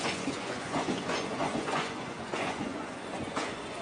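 Wheels of an express passenger train clattering over rail joints as it rolls along, heard from aboard the coach: irregular sharp clacks every third to half second over a steady rolling rumble.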